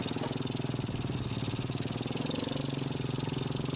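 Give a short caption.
Small motorcycle engine running steadily as the bike rides along.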